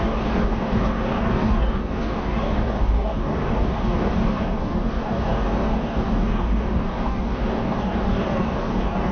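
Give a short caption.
Bus engine running steadily at cruising speed with a low drone, mixed with tyre and road noise, heard from inside the cabin.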